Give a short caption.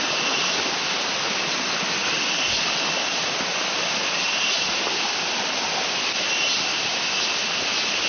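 Steady rushing hiss of monsoon rain and running water, with a continuous high-pitched drone over it and a few faint low thumps.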